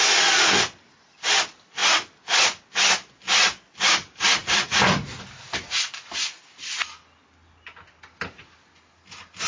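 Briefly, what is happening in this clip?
Cordless drill/driver driving self-drilling screws through plywood flooring into a van's metal floor. It runs in short pulls of the trigger.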